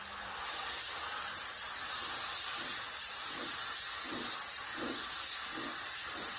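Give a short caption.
Air-fed paint spray gun hissing as it sprays a motorcycle rear fender, in long passes broken by several short pauses where the trigger is let off.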